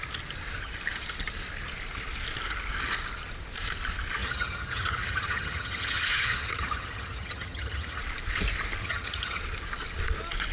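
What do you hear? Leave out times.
Kayak paddle strokes: the blades dipping, splashing and dripping water beside the hull as the boat glides on calm water.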